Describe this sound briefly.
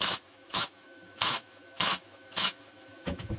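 Welder laying a row of short tack welds, one after another, on the steel rear inner wheel arch of a 1976 BMW E21 body.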